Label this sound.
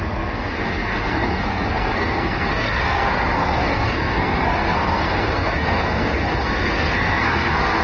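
jet engine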